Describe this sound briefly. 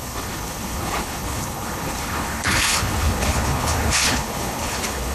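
Hand and tool handling noise while a bus door window is worked out of its stiff rubber seal.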